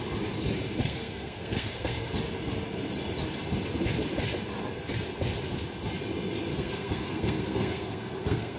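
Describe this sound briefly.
Passenger coaches of a departing train rolling past at low speed, wheels clattering over rail joints over a steady rumble.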